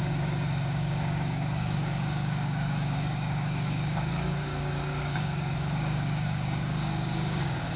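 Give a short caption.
Engine of a 2024 Agrotk KRT232 stand-on mini track loader running steadily while it is driven and its bucket worked.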